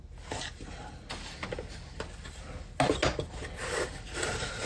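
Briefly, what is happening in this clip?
Metal protractor with a swinging arm being handled and slid over leather on a plywood board.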